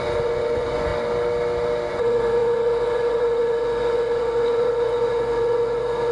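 Motor of a fused clapton coil-winding machine running, with a steady whine, as it wraps fine 38 AWG wire around the core wire. The whine grows a little stronger about a third of the way in.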